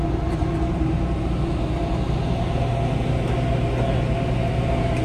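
Steady mechanical hum of running machinery, with several held tones and a deeper drone that grows stronger about halfway through.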